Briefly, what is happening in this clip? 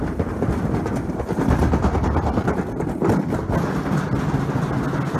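Summer toboggan sled running down a metal trough track, its wheels giving a loud, fast, continuous rattle.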